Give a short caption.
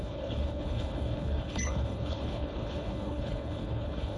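Liebherr fridge control panel beeping as its square buttons are pressed.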